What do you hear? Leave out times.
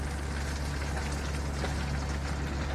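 Chicken pieces deep-frying in hot oil in a kadhai: a steady, even sizzle.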